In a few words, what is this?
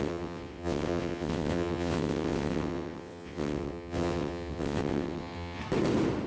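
fireworks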